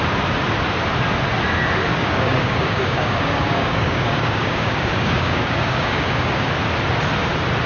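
Steady outdoor background hiss, with a thin, high, unbroken whine held above it.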